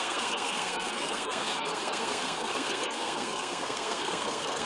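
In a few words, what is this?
stream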